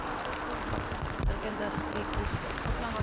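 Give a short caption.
Indistinct chatter of a group of people, with scattered sharp taps and knocks.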